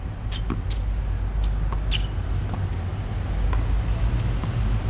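Outdoor tennis-court ambience between points: a steady low rumble with scattered sharp clicks and taps.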